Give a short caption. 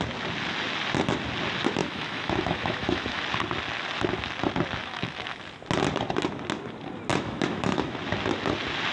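Pains Fireworks display: aerial shells bursting in rapid, continuous succession, sharp bangs one after another over a steady crackle.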